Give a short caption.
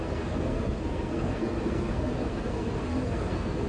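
Motorboat engine running steadily, with a constant hum and water noise.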